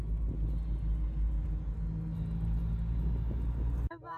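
Car driving with a loud, steady low rumble of engine and road noise. About four seconds in it cuts off abruptly to a voice singing.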